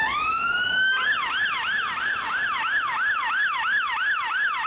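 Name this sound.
siren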